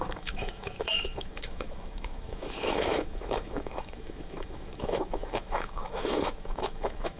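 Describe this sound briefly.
Close-miked eating: steady chewing and biting with crunching, and a few louder sharp clinks of utensils on metal dishes.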